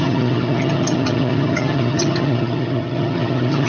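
Small plastic doll accessories and their packaging being handled, giving scattered light clicks and rustles over a steady low electrical hum.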